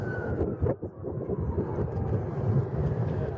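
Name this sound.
fire truck siren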